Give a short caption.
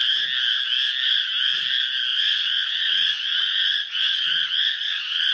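A dense chorus of frogs calling at night: a steady, high, pulsing trill. Beneath it are faint, irregular crunches of a giant panda chewing bamboo stalks.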